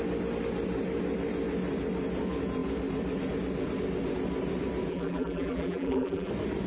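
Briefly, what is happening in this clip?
Yamaha RX100's two-stroke single-cylinder engine running on a motorcycle chassis dyno with an aftermarket Allied CDI fitted, in a power test. It runs loud and steady.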